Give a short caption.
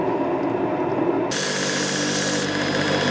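Workshop power tools running in a series of cut-together sections.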